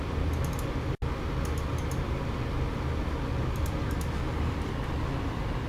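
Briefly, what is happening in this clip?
Computer mouse clicks and keyboard key presses.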